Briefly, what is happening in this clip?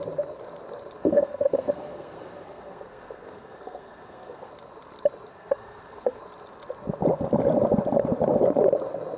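Scuba diver's regulator underwater.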